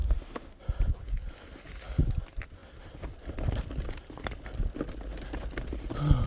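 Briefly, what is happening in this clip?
Mountain bike riding fast down a leaf-covered dirt singletrack: tyres rolling over leaves and dirt.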